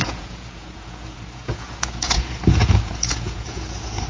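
Light clicks and taps of a trading card and a rigid plastic toploader being handled as the card is slid into the holder, with a soft thump about two and a half seconds in.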